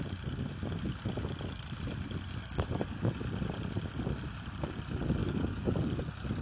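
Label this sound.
tractor engine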